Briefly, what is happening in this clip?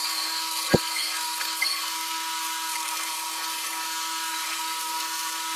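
Bench grinder with a wire brush wheel running steadily, a constant whine over a hissing wash of noise.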